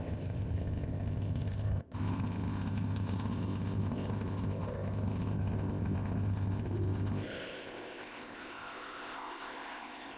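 Engine idling steadily. About one and a half seconds in, it cuts to a drag car's engine running steadily at the line, then revving up and back down as it spins its rear tyre in a burnout.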